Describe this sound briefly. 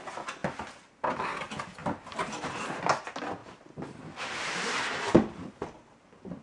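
Cardboard laptop retail box being handled and opened by hand: irregular taps, knocks and scrapes of cardboard.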